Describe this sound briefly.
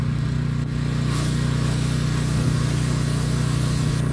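Pressure washer running steadily, its jet hissing as it sprays a greasy two-speed axle shift unit clean.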